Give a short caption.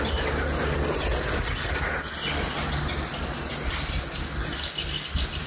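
Swiftlets chirping: many short, high twitters scattered throughout, over a steady low hum.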